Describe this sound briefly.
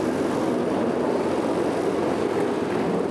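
Go-kart driving steadily at speed, a loud even rumble from the kart with rushing air, no change in pace.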